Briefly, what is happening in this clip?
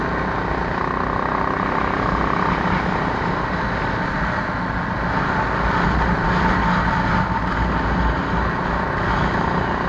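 Minibike's small single-cylinder four-stroke engine running under throttle on the move, its pitch rising and falling a little through the lap, with wind buffeting the microphone.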